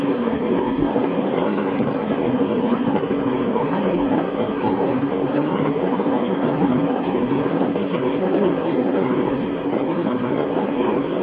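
Vehicle engine running steadily as it drives slowly along a lane: a continuous even drone with a steady hum, no revving or changes.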